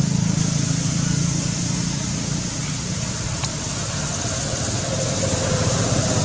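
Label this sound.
vehicle engine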